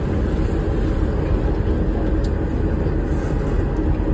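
Tour boat's engine running, a steady low hum with no change in pace.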